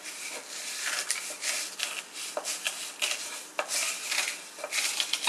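Fillet knife sawing and scraping between skin and flesh against a wooden cutting board as a walleye fillet is skinned. It is a quick, irregular run of short rasping strokes, about two or three a second.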